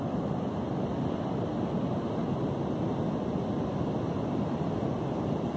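Steady noise of ocean surf breaking and washing up a sandy beach, mixed with wind on the microphone.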